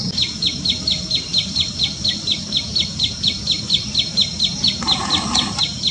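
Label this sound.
tailorbird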